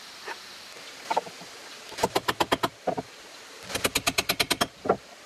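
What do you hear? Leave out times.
Hand-tool work on a small wooden box: a few single knocks.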